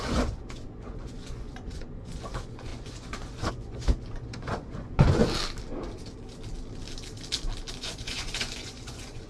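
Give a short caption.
Trading-card packs and their cardboard box being handled: plastic pack wrappers crinkling and cards and cardboard rustling, in a string of irregular rustles and light knocks.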